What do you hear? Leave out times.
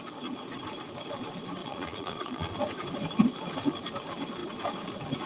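Flexwing microlight trike's engine and pusher propeller droning steadily in level cruise flight. Over it, irregular short low thumps of wind buffeting the microphone.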